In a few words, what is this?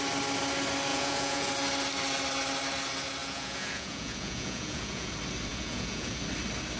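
thickness planer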